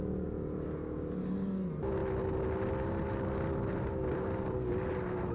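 Off-road vehicle engine running at a steady pitch, with a short rise in pitch about one and a half seconds in. About two seconds in the sound switches abruptly to another steady engine note.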